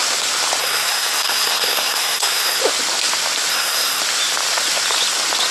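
Light rain falling on open lake water: a steady soft hiss of drops on the surface with scattered small ticks, and one sharp click about two and a half seconds in.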